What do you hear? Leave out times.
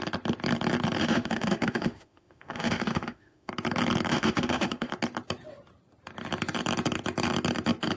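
Hand engraving tool scraping grooves into a small black stone square held in a seal-carving vise.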